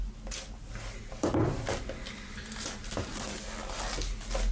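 Plastic shrink wrap on an LP sleeve being slit with a knife blade and pulled open: crinkling of the film and scattered small ticks, with one sharper knock a little under one and a half seconds in.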